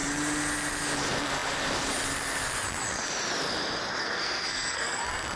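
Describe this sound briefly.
Air rushing over the onboard microphone of a model airplane in flight, with the motor and propeller humming in and out as the throttle changes.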